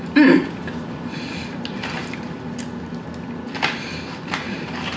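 A short hummed "mm" about half a second in, then quiet eating sounds of chewing a steak fry, with a few faint clicks near the end as fingers touch onion rings in a plastic takeout tray.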